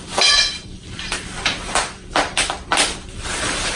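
Bubble wrap popping and crackling under a child's bare feet: a handful of sharp pops, the loudest about half a second in.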